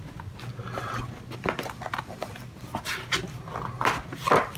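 A paper notebook in a plastic sleeve being slid into the pocket of a leather folio cover: soft rubbing and rustling with a few light clicks, two sharper ones near the end.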